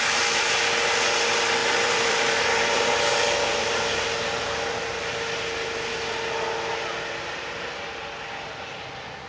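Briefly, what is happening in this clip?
Helicopter flying away after lift-off: a steady turbine whine over the rotor noise.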